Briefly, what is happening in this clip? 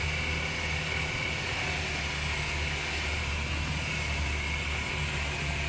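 Land Rover Series III 109 Station Wagon's petrol engine running as it drives, heard from inside the cab.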